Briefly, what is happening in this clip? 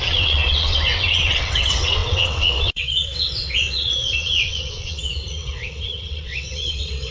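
Several wild birds chirping and singing, many short overlapping calls, over a low rumble.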